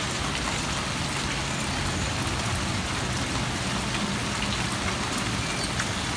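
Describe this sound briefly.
Steady rain falling, with scattered raindrops ticking on a surface.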